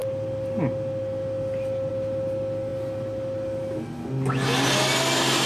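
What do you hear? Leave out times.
The Hyrel Hydra CNC machine hums with a steady whine.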